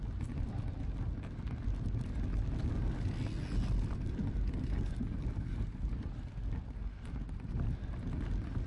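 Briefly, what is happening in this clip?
Mountain bike being ridden: wind rumbling on the microphone over the bike's rolling noise, swelling and easing, with scattered clicks and rattles.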